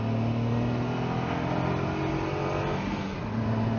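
Honda S660's mid-mounted 658cc turbocharged three-cylinder engine pulling at steady revs, heard from inside the cabin; it eases off briefly about three seconds in, then pulls again.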